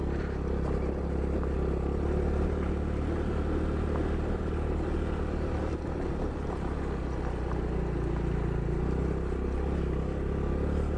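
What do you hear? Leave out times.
Honda Pop 110i's small single-cylinder four-stroke engine running steadily under way on a dirt road, heard from the rider's position.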